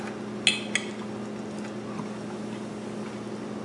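A fork clinking twice on a plate about a second in, lifting a bite of fried egg, over a faint steady hum of room tone.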